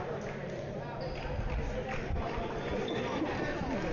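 Gymnasium background of distant crowd chatter, with a few low thumps of a basketball bouncing on the hardwood floor.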